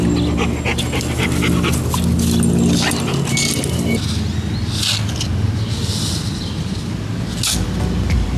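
Yellow Labrador retriever panting close by, with a sharp click about halfway through and another near the end.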